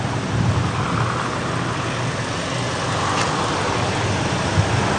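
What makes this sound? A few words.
traffic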